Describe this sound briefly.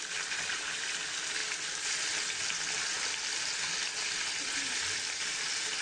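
Chopped vegetables (carrots, French beans, cauliflower and peas) sizzling steadily in hot oil in a kadhai, stirred with a flat metal spatula.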